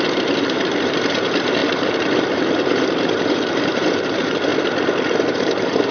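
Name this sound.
aircraft engine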